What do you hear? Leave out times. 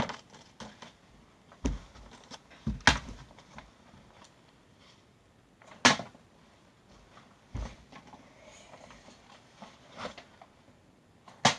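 Scattered thumps and knocks with quiet between them: footsteps on the floor and handling noise, a few deep thuds among lighter taps.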